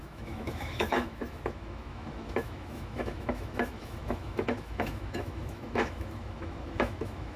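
Light, irregular clicks and taps of kitchen utensils being handled while seasoning is sprinkled over raw chicken pieces, roughly one a second, over a low steady hum.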